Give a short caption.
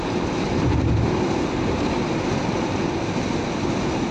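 Steady road and engine noise inside a Toyota van's cabin at highway speed.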